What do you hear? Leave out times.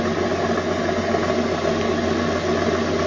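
Bedini SSG pulse motor running, its bike wheel spinning fast past three pulsed coils: a steady hum made of several even tones over a light whir.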